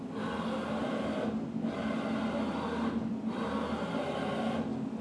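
Fadal CNC 88HS vertical machining center running a plotting program, its axis drives whirring steadily as the marker in the spindle draws the picture line by line. The sound dips briefly about every 1.7 seconds as each pass ends.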